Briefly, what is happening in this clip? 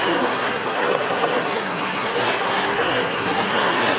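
Fast water rushing and churning around a rider on a wild-water river slide, heard from right at the water surface.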